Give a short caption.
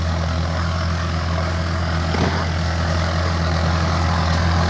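John Deere 6430 tractor's diesel engine running steadily while pulling a Pöttinger rotary hay rake, growing gradually louder as the tractor approaches.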